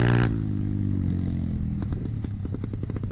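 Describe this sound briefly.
Small dirt bike engine revving, its pitch rising and falling with the throttle.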